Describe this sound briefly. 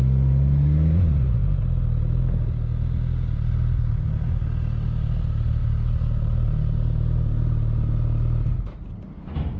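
Suzuki GSX-S1000's inline-four engine running at low speed.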